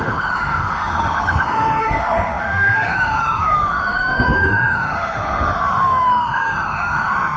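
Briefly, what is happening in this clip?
Several police motorcycle sirens wailing at once and out of step, each slowly rising and falling in pitch, with motorcycle engines running underneath.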